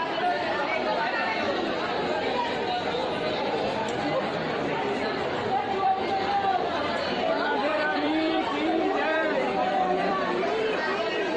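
Crowd chatter: many people talking at once in Hindi, overlapping voices with no single speaker standing out.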